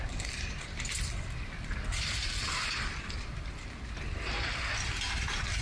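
Distant crackling and hissing of a large building fire, swelling twice into longer stretches of louder hiss, over a steady low rumble.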